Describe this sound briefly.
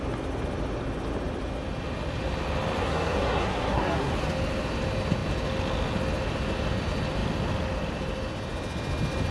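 Freight train with a steady mechanical drone.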